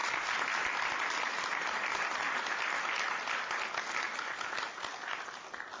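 A roomful of people applauding, many hands clapping together; the applause fades out near the end.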